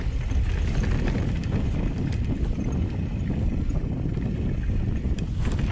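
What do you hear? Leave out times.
Mountain bike ridden over a rocky dirt singletrack: a steady rush of wind on the camera microphone with tyre noise on dirt and rock, broken by frequent short clicks and knocks as the bike rattles over the rocks.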